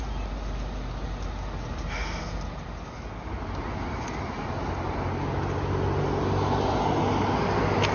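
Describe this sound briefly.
Road traffic: a car passes close by.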